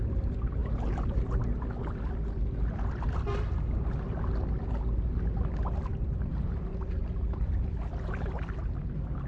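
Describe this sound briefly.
Small boat's motor running steadily underway, a low hum with wind and water noise over it and scattered splashes and knocks.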